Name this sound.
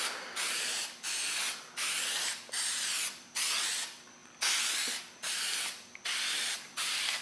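spray can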